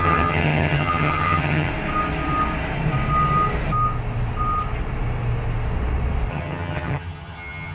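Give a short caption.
Large boatyard forklift's engine running under load as it carries a 33-foot boat.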